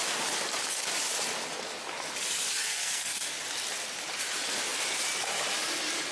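Large sheets of paper rustling and crinkling as a dancer moves in them, in uneven swells with a louder rush about half a second in.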